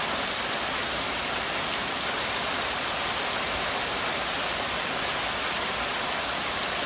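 Steady rain falling, an even, unbroken hiss of drops.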